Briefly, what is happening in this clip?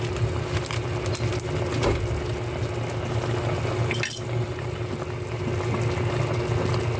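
Chicken and squash pieces simmering and sizzling in a pot as they are stirred, with occasional sharp clinks of the utensil against the pot, over a steady low hum.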